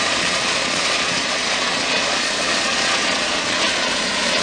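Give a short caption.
Engine-driven swing-blade portable sawmill running steadily, its circular blade cutting through a log.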